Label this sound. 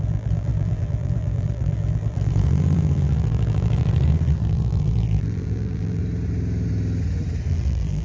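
motorcycle engine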